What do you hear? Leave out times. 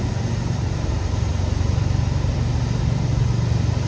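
Waterfall's steady roar of falling water with a deep rumble underneath, growing a little louder.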